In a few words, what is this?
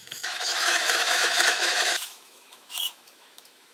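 drinking straw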